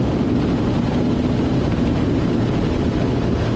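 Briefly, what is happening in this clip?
Yamaha Raptor 700R ATV's single-cylinder four-stroke engine running steadily at high road speed, around 120 km/h, mixed with loud wind rush.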